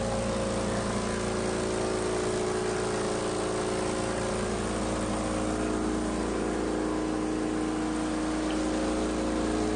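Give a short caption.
Titan AirCoat air-assisted airless paint sprayer running: a steady hum of the pump and air compressor.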